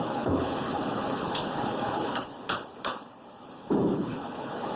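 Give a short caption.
Steady fan and ventilation hum with a faint steady tone, broken by a few light clicks and taps from handling a UPS battery module and multimeter probes.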